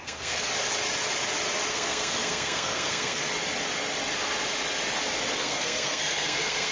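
Pressure washer jet spraying water through a 15-degree nozzle onto a van's body. A steady hiss starts just under half a second in and turns brighter and a little louder about five and a half seconds in.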